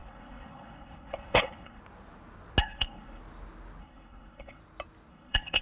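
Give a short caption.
Metal serving spoon clinking against a ceramic bowl and plate while grilled vegetables are served out: about half a dozen sharp clinks spread out, some ringing briefly.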